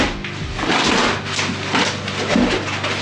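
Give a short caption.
Gaming chair parts and their packaging being handled.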